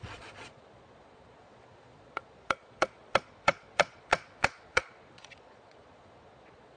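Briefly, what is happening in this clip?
Folding pruning saw cutting a notch into a birch pole in fast, even back-and-forth strokes: two runs of sawing with a short pause between.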